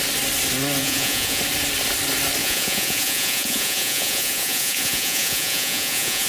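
Steady faint hiss, with a brief low hum-like voice about half a second in and a couple of small sharp clicks near the middle.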